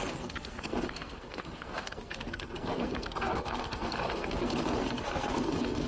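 Mountain bike rattling and clattering down a rocky dirt trail: tyres crunching over dirt and stones, with quick knocks from the bike and a low rumble. It gets busier and louder about three seconds in, as the bike crosses a rocky stretch.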